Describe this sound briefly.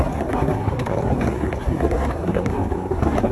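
Wind rushing over the microphone of a camera held outside a moving car, a steady loud rumble, with the car's road noise underneath.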